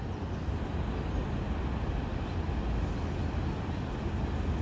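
Steady low rumble of road traffic, with no distinct events.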